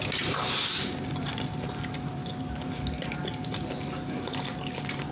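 A person eating seafood boil: a short noisy mouth sound about half a second in, then quiet chewing with faint scattered clicks.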